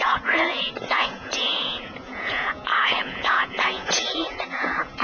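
A person whispering in short breathy phrases, with no voiced tone.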